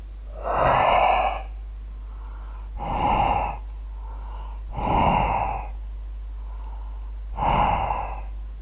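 A cat hissing four times, each hiss about a second long and a couple of seconds apart, over a low steady hum: a defensive mother cat's warning.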